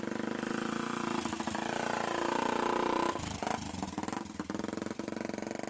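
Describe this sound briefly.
Small motorcycle engine running steadily.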